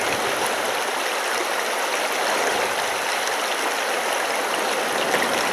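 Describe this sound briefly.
Taiga river flowing over rocks: a steady, unbroken rush of water.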